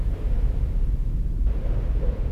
Sachsenhausen-Nord, Frankfurt am Main, Deutschland - Frankfurt, museum, private space
Inside a private flat of the museum in the morning time. The outside slightly windy morning atmosphere filling the silent room. In the distance bathroom noises.
soundmap d - social ambiences and topographic field recordings
Frankfurt, Germany, 26 July 2013